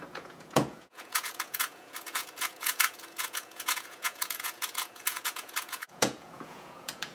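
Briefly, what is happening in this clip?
FII 3x3 speedcube, lubricated with shock oil, clicking rapidly in dense runs as its layers are turned fast one-handed during a timed solve.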